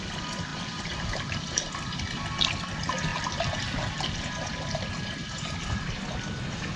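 Liquid pouring: fresh milk poured from a plastic jug through a metal tea strainer into an aluminium pot, over a steady sound of running water.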